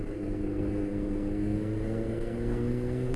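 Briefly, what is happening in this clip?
Turbocharged Suzuki Hayabusa's inline-four engine running while riding.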